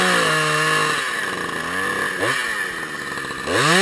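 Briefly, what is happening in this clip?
Two-stroke chainsaw repeatedly revved to full throttle and cutting down through an upright log round, its pitch sagging and wavering as the chain bites into the wood. Between cuts it drops back to idle, about six cuts in all.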